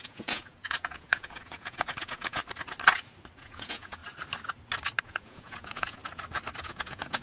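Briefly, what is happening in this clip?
A Phillips screwdriver backs small screws out of the plastic housing of a 2008 Honda Civic master power-window switch, with scattered clicks, scrapes and rattles as the switch unit is turned over and handled on a table.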